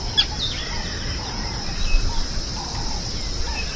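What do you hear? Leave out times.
Steady high-pitched insect drone with assorted bird calls over it: short repeated whistles and quick chirps.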